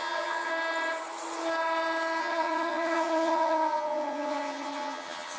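Indian Railways EMU train sounding its horn in two long blasts, the second falling in pitch as the train passes close by, then the rumble and clatter of its coaches rolling past.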